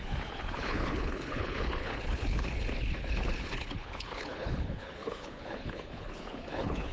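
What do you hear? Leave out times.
Electric mountain bike riding a rocky dirt trail: tyres rumbling and crunching over stones, with frequent short knocks and rattles from the bike over bumps, under steady wind buffeting on the microphone.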